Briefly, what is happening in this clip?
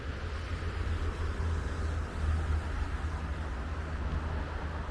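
Road traffic on a wide multi-lane street.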